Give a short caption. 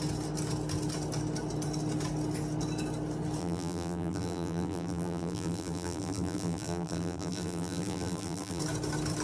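Wire whisk beating pancake batter in a ceramic bowl, mixing the dry flour mixture into the wet ingredients: a quick, steady run of light ticks and scrapes against the bowl, over a steady low hum.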